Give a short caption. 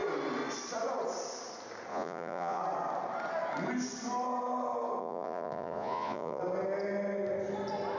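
Basketball game sounds in a large gym: the ball bouncing on the hardwood court, with players and coaches calling and shouting throughout, echoing in the hall.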